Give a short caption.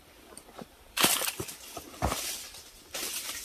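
Footsteps crunching on dry leaves and rock.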